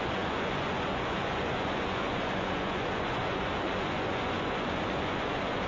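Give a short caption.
Motor and propeller of an RC model airplane in flight, heard through its onboard camera's microphone as a loud, steady, harsh rush with a faint constant hum. The pitch holds steady throughout.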